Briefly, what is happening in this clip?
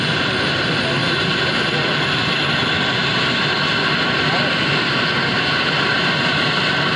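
Light turbine helicopter running on the ground with its main rotor turning: a steady, loud turbine noise with a high whine that climbs slowly in pitch, as the engines spool up.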